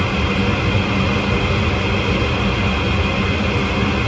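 Gas furnace's newly replaced draft inducer motor running steadily: a constant rush of air over a low hum, in the start-up stage before the burners light.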